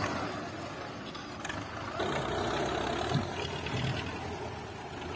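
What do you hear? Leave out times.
Diesel tractor engine labouring under heavy load as it hauls a loaded earth trolley through loose dirt.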